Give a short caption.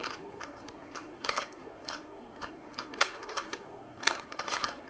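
A 2×2 speed cube being turned fast by hand: quick plastic clicking and clacking turns in irregular flurries.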